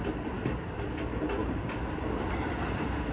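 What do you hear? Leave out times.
Shin-Keisei Line electric train running, heard from inside the passenger car: a steady rumble of wheels on the rails.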